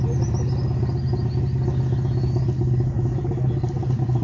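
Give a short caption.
Vehicle engine idling steadily.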